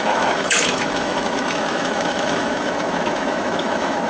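Handheld butane torch burning with a steady hiss, its flame heating a socket cherry-hot for annealing brass cases. One short sharp click just under a second in.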